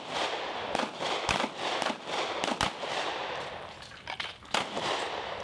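Pistol shots, about ten of them, irregularly spaced roughly half a second to a second apart; the shooting tapers off near the end.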